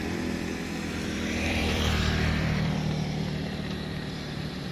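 Long-reach excavator's diesel engine running, swelling a little about two seconds in, then easing off.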